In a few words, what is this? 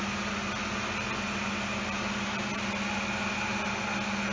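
milling machine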